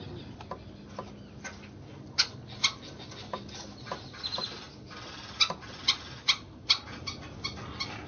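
Wild birds around a feeder: scattered sharp, clicky call notes, the loudest a handful in the middle, over faint chirping.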